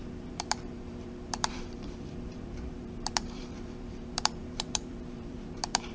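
Sharp clicks of a computer mouse, about a dozen, mostly in quick pairs, over a steady low electrical hum.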